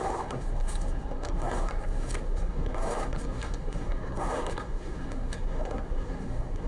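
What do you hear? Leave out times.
Handheld adhesive tape gun being run along the edges of a card panel, laying down double-sided tape in about four short strokes.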